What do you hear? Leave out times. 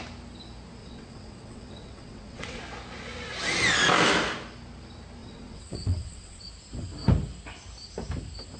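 Cordless drill driving screws into wooden siding boards.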